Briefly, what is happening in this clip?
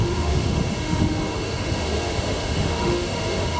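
1991 Mitsubishi J-series escalator running, heard from on its moving steps: a steady mechanical rumble with a thin, steady tone above it.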